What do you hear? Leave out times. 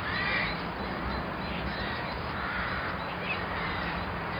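Crows cawing: a few faint calls.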